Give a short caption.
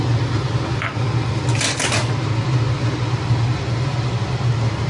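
A steady low mechanical hum, like a running kitchen fan or appliance.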